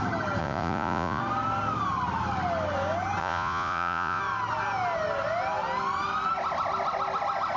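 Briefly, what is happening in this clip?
Emergency vehicle sirens from fire-company and ambulance vehicles in a slow procession.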